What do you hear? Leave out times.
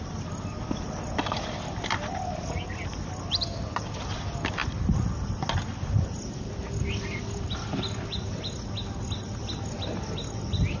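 Outdoor pond-side ambience.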